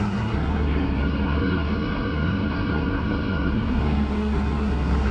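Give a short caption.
ATV engine running steadily while riding.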